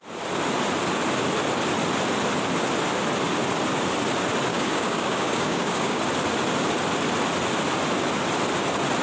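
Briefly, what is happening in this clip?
Steady rush of a fast-flowing river running over rocks.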